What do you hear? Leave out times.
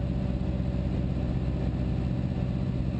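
Piper PA-18 Super Cub floatplane's piston engine and propeller, heard from inside the cockpit, running steadily.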